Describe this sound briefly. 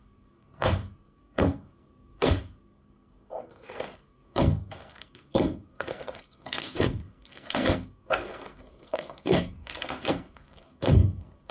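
Crunchy slime being poked and squeezed by hand: sharp clicks and pops.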